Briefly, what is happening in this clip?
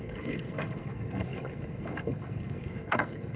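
Fishing net being hauled by hand into a small outrigger boat.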